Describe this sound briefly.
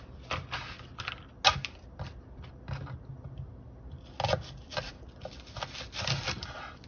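Kitchen handling sounds.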